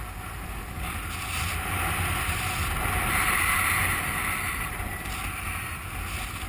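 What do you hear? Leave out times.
Airflow of paraglider flight rushing over the camera's microphone.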